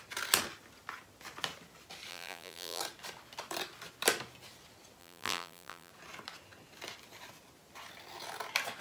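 Scissors cutting thin cardboard from a package box: a series of sharp, irregularly spaced snips with faint rustling of the box between them.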